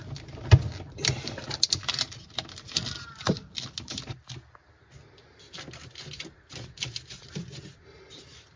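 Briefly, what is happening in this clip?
Quick clicks and rattles of wiring in corrugated plastic conduit being handled and pushed into place against the car body.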